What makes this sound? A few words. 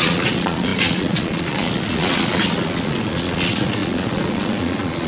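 ambience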